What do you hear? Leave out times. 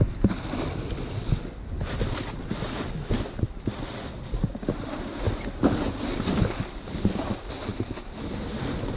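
Clear plastic garbage bags rustling and crinkling as gloved hands shift and dig through them, with irregular small knocks from the boxes and packaging inside.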